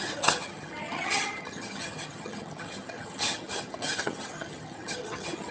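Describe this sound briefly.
A spoon stirring dissolving agar agar in a stainless steel pot, scraping and tapping against the metal sides and bottom in an irregular run of scrapes and clinks.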